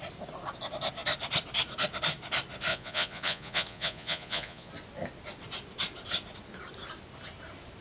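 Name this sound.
dog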